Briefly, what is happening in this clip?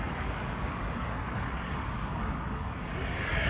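Passenger train passing at speed on the main line: a continuous rumble and rush of wheels on rails with some steady whine. The sound swells and eases in three waves.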